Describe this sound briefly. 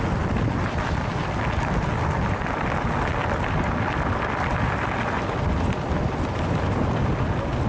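Wind rushing over a bike-mounted camera's microphone with the rumble of mountain bike tyres rolling on asphalt, swelling several times as cars go by on the road.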